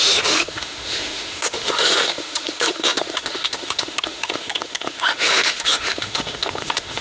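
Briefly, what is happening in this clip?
Close-up eating sounds: rapid wet smacking and chewing clicks from someone eating a cooked fish with their hands, broken by three short slurps.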